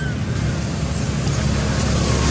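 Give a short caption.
Motor traffic.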